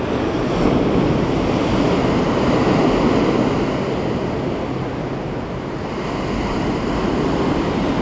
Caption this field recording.
Coast on the highway, Bird cry, Sound of the waves, Traffic sound, Zoom H2n MS+XY